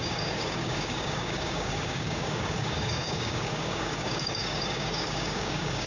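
Crickets chirping steadily at a high pitch, about three chirps a second, with a second insect trilling a little lower. Under them is an even rush of flowing water.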